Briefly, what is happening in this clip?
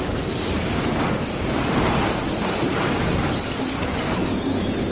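A five-story reinforced-concrete building shaken on a shake table through a motion stronger than a maximum credible earthquake: loud, continuous rumbling with dense clattering and knocking from the frame, cladding, hanging equipment and loose furnishings.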